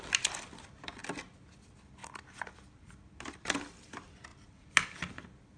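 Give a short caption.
Hearing-aid storage cases being handled and lifted out of their cardboard boxes and plastic trays: scattered rustles and light clicks of plastic and cardboard.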